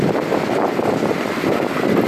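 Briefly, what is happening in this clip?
Wind buffeting the microphone.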